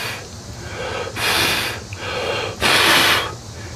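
A man blowing three short puffs of breath, the third the loudest.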